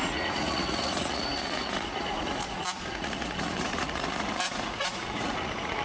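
Diesel engine of a decorated Japanese truck (dekotora) running as the truck rolls slowly past, over a steady rumble. Several sharp clicks come about two and a half and four and a half seconds in.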